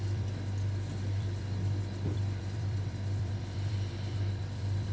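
Steady low hum with no other event.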